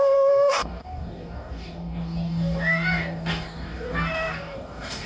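A drawn-out shout of "No!" that breaks off within the first second, then a cat meows twice, each call rising and falling in pitch, about a second and a half apart, over a low steady hum.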